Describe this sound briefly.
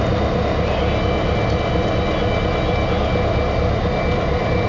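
Diesel locomotives rolling slowly past, engines running with a steady low drone and the hum of the moving units.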